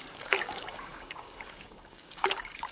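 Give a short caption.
Lake water lapping and dripping against a canoe.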